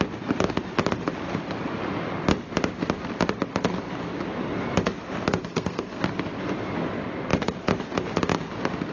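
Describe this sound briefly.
Aerial fireworks display.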